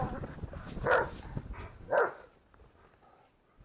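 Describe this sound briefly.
White livestock guardian dogs barking at each other in play: short, sharp barks, mostly in quick pairs.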